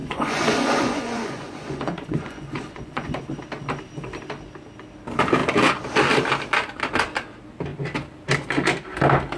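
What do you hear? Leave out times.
Hand tools and small metal parts clinking and rattling as they are handled on a workbench beside a small lathe.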